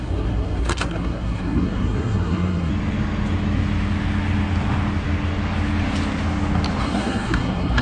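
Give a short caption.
Steady low rumble of vehicle engines and road traffic, with wind buffeting the action camera's microphone as it swings around.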